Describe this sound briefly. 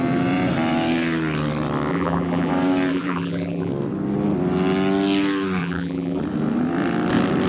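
Supermoto motorcycles riding past on a tarmac circuit, their engines revving up and dropping back again and again as the riders accelerate, shift gears and brake for the turns.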